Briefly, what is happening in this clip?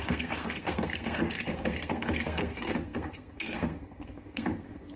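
Flat wooden spatula scraping and knocking around a metal kadhai in quick repeated strokes as wet orange pulp and sugar are stirred during cooking.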